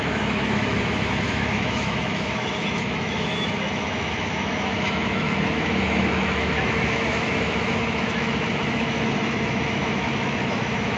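Steady mechanical running noise, a low pulsing drone with a hiss over it that holds even throughout.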